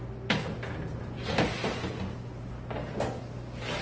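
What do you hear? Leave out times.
A stainless-steel deck oven's door being opened and metal baking trays slid in onto the oven deck: a series of metal clanks and scrapes, over a steady low hum.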